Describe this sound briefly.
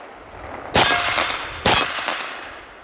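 Palmetto State Armory 20-inch A2-style AR-15 rifle firing .223 Remington.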